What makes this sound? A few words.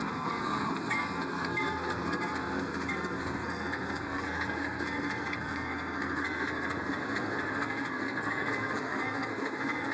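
train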